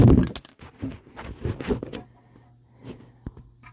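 Hand-tool clatter at a differential drain plug: a loud scraping knock at the start as the ratchet and socket come off, then a few lighter clicks and taps over the next two seconds as the plug is handled.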